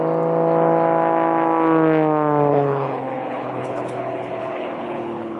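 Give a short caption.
Single-engine aerobatic propeller plane's engine and propeller droning overhead.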